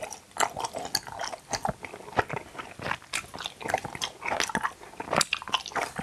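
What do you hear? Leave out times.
Tooth-shaped gummy jelly being bitten and chewed close to the microphone: a constant, dense run of sharp mouth clicks and smacks.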